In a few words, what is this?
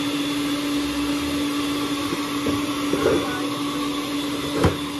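blender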